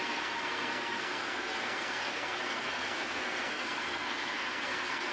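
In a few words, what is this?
vehicle engine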